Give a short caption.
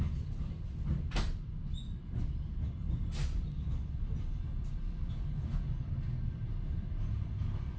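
Ukrainian Railways sleeper carriage running on the track, heard from inside the compartment: a steady low rumble with the clatter of wheels over rail joints and points, which grows denser and louder as the train gathers speed through the yard.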